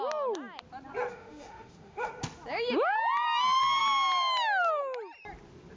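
Young children's voices calling out in short rising and falling cries, with a few sharp taps. About halfway through comes one long, loud, high-pitched squeal that rises, holds for about two seconds and falls away.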